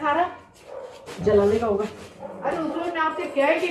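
Loud, raised speech from a woman, in three stretches with short pauses between them.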